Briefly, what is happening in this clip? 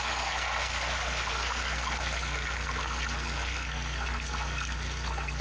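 Hands swishing apples in a plastic tote bin full of water, with splashes and knocks.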